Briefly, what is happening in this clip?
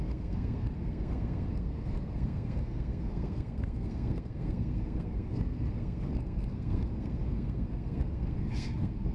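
Steady cabin noise of an Airbus A320 on its approach: the jet engines and rushing airflow, a deep, even roar heard through the fuselage beside the wing.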